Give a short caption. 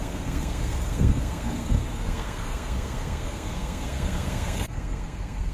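Road traffic heard from a moving car, with steady engine and road noise and vehicles passing, broken by two brief cuts to silence.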